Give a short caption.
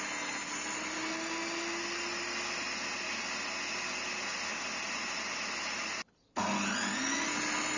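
Stanley table saw running with its blade tilted 5 degrees, bevel-cutting a block of reclaimed construction-post wood: a steady machine hum.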